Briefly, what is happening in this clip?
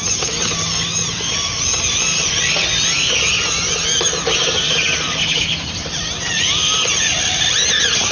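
High-pitched whine of micro-scale RC crawlers' small electric motors and geartrains, wavering up and down in pitch as the trucks are throttled over rocks.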